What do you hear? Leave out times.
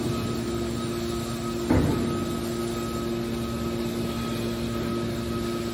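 TCM hydraulic metal baler running, its hydraulic pump and motor giving a steady hum as the cylinders swing the lid cover closed.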